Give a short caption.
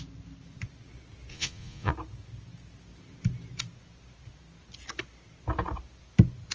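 Scattered light clicks and a few soft taps as a rubber stamp is inked on an ink pad and pressed onto paper, over a faint steady low hum.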